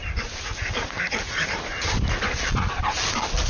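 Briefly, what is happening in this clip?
Hunting hound baying during the chase on a hare.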